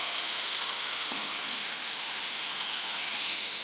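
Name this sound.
frying steak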